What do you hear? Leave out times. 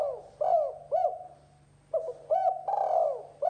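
Spotted dove cooing: three phrases of about five coos each.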